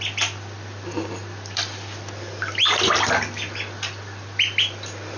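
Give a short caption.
Ducklings peeping softly, many short, high peeps in scattered runs.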